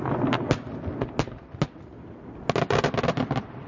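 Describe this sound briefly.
Fireworks display: aerial shells bursting with sharp bangs in quick succession.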